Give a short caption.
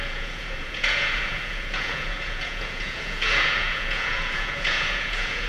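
Hockey skate blades carving and scraping on ice in repeated hissing swishes, each starting suddenly.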